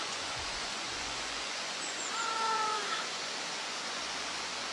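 Steady rush of flowing stream water. About halfway through, a woman's voice rises over it in one drawn-out, slightly falling exclamation.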